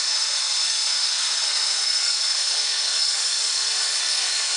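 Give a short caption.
Small benchtop table saw running steadily while ripping a 1-by-12 board, a continuous motor whine with the blade cutting through the wood.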